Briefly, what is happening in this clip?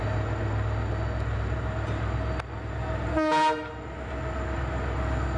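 WDM3A diesel-electric locomotive's ALCO 16-cylinder engine running with a steady low rumble as it moves past.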